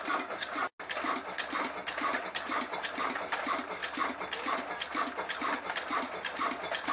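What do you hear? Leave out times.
Old Ruston Hornsby single-cylinder diesel engine running steadily, with a fast, even knocking beat from each stroke.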